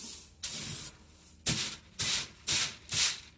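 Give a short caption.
Handheld paint spray gun spraying primer in short passes.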